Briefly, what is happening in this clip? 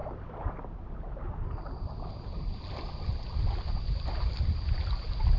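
Wind buffeting the microphone in gusts.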